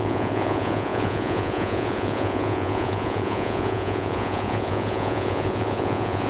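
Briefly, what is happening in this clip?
Brush-roller fish scale removing and washing machine running steadily, its rollers turning the fish under the water spray, with a constant low motor hum.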